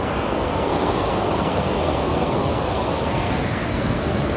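Fast-flowing stream water rushing steadily, a dense, even wash of water noise.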